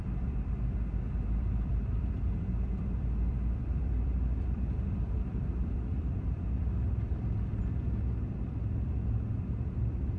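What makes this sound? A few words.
jet airliner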